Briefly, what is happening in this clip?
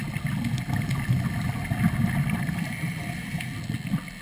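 Diver breathing underwater through a surface-supplied third-lung (hookah) regulator.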